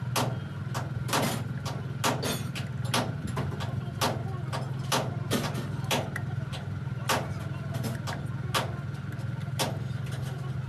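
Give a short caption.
Socket wrench on a long extension tightening the bolts of a Mercedes truck's clutch pressure plate.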